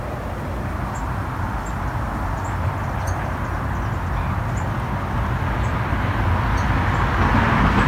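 Outdoor background noise: a steady low rumble with a wider hiss that grows louder toward the end, and faint, short, high chirps scattered through it.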